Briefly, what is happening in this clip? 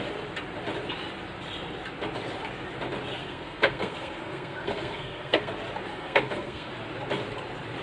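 Steel spoon stirring and scraping around a stainless steel pan of milk curdling with lemon juice, with several sharp clinks of metal on metal over a steady low hum.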